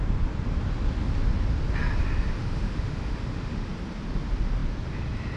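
Strong wind buffeting the microphone: a steady, loud rumble of wind noise with a hiss over it.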